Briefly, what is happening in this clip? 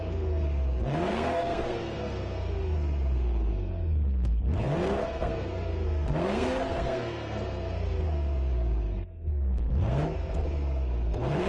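BMW 135i turbocharged inline-six with its standard exhaust, recorded close up from under the car.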